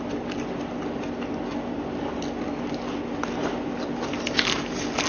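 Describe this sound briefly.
Close-miked biting and chewing of raw vegetables.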